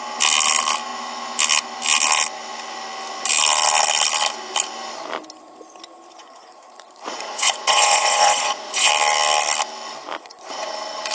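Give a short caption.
A Record Power wood lathe starts and runs with a rising motor hum.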